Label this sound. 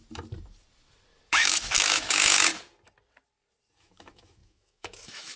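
impact wrench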